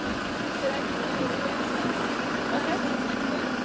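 Steady engine noise of a van, heard from inside its cab, with faint voices in the background.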